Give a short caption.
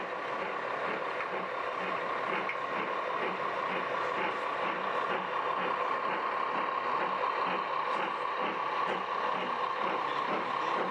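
Gauge 1 model trains running: a regular chuffing beat from the model steam locomotive over a steady mechanical hum and the rattle of running gear and wheels on the track.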